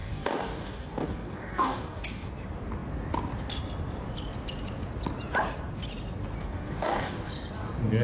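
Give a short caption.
Tennis rally.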